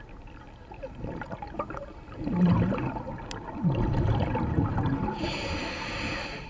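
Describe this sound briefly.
Scuba diver breathing through a regulator underwater.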